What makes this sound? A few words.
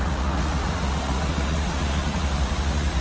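truck engine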